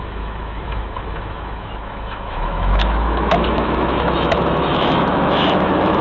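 Old Mack CF fire engine running, heard from inside its cab through an open window. It grows louder about two and a half seconds in, with a few sharp clicks after that.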